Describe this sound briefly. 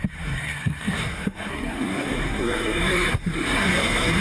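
Motocross bike engine ridden hard around a dirt track: revs rise and fall repeatedly through gear changes and turns.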